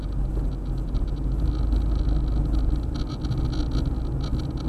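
Car driving on a highway, heard from inside the vehicle: a steady low rumble of road and engine noise, with a fast, irregular ticking patter over it that grows busier about three seconds in.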